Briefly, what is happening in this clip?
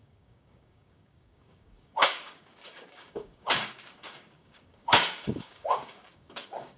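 Hanwei Tactical Katana blade swishing through and slicing hanging newspaper.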